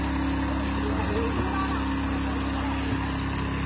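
Engine of a two-wheel walking tractor (power tiller) running steadily in a muddy rice paddy.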